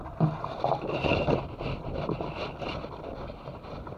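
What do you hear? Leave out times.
Handling noise of a scoped PCP air rifle being swung onto a target.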